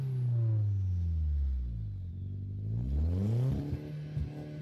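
VW Polo GTI's turbocharged four-cylinder engine being revved while parked, heard at its twin-tip tailpipes through a full downpipe and exhaust. The revs fall back over about two seconds, then rise sharply about three seconds in and are held high, with a few short stutters near the end.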